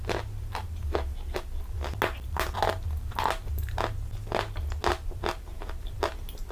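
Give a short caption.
Close-miked mouth sounds of someone eating soaked chalk and clay paste.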